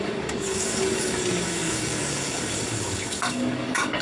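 Kitchen tap running into a sink, a steady hiss of water, then sharp clanks of stainless-steel bowls near the end.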